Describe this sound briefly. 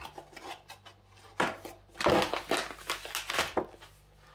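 Packaging being handled and opened by hand: irregular rustling, crinkling and tearing of wrapping, in bursts with a few sharp clicks.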